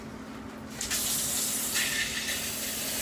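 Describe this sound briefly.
Kitchen tap running into a stainless steel sink.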